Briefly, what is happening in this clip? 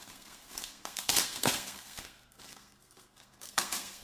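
Brown packaging tape and a woven plastic tarpaulin crinkling and rustling as a wrapped bundle is cut and pulled open by hand, in irregular bursts, several of them louder than the rest.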